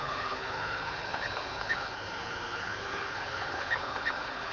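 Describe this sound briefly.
Syma X8C quadcopter's four rotors whining as it hovers overhead, several motor tones shifting up and down with the throttle.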